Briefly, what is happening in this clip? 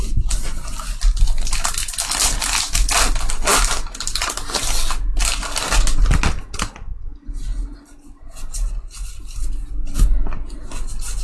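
Baseball card pack wrappers being torn open by hand, with crinkling of the foil and plastic.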